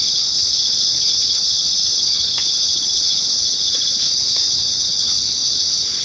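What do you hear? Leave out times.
Insects droning steadily at a high pitch.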